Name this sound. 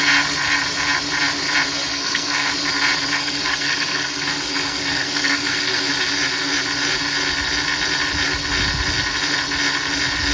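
angle grinder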